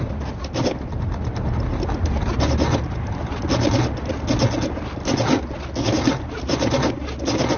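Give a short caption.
Electric drum drain-cleaning machine running steadily, its spinning cable being fed into a kitchen drain line through a cleanout to clear a backup. Under the steady motor hum the cable scrapes and clatters irregularly against the pipe.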